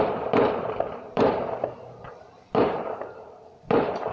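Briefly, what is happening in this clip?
Distant fireworks display: a rapid volley of sharp bangs, each trailing off in an echo.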